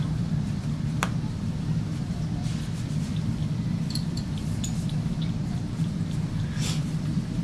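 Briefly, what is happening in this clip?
A towel patted and pressed against the face, giving a few faint soft taps and rustles over a steady low hum of room noise.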